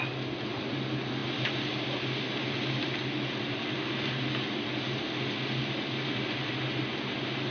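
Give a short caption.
A steady low hum throughout.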